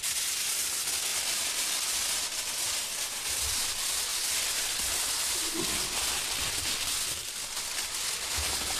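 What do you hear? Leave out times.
Heavy-duty aluminum foil crinkling and crumpling as it is folded and pressed around a rack of smoked meat, with a few sharp knocks.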